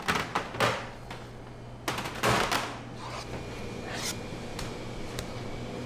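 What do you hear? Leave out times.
Irregular clacks and knocks of kitchen handling, about nine sharp hits spaced unevenly, over a steady low hum.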